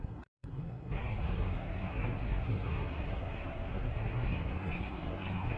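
Outdoor nest-camera microphone picking up a steady rushing background noise with a low hum, with faint short high bird chirps scattered through it. The sound cuts out briefly about half a second in and comes back louder about a second in.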